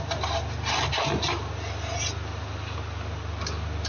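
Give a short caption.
A kitchen knife cuts through peeled eggplant on a wooden cutting board, and the cut pieces are pushed together on the board by hand. It comes as a few short, faint scrapes and cuts.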